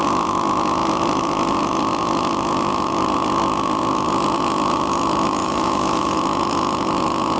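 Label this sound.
impact wrench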